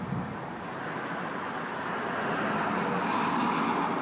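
Eurocopter EC135 helicopter overhead: a steady rush of rotor and turbine noise, muffled by window glass, that swells gently about three seconds in.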